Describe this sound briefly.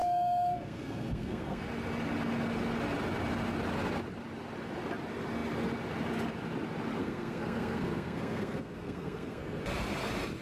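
Steady rumble and hiss of an airport apron around a parked airliner.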